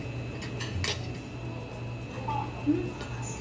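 Forks and spoons clinking and scraping on ceramic plates as two people eat, with a few sharp clinks, the loudest about half a second in and just before the end.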